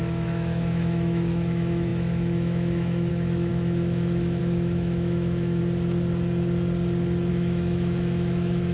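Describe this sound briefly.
Turbocharged 1.5-litre four-cylinder engine of a Fiat Premio droning at steady revs while cruising, heard from inside the cabin.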